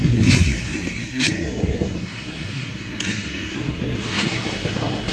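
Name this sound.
motorcycle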